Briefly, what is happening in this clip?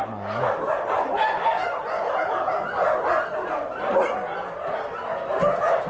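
Many dogs barking, yipping and whining all at once in a very loud, unbroken din.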